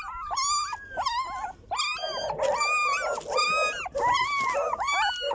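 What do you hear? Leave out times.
A litter of newborn shepherd puppies whining and squealing.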